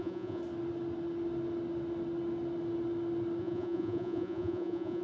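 Cruise ship glass elevator car humming steadily as it travels between decks: a constant drone with one held tone over a hiss of moving air, and a faint tick about half a second in.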